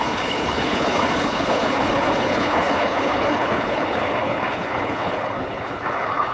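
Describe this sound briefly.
Diesel railcar passing unseen.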